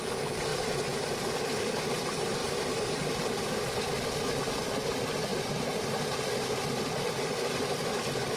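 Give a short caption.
River water rushing steadily over a small fall in the stream.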